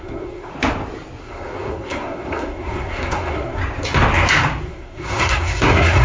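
LG F4R3VYW3WE direct-drive front-loading washing machine mid-wash on a cold sportswear programme: the drum turning the wet load, which swishes and sloshes in irregular surges, loudest about four and five and a half seconds in.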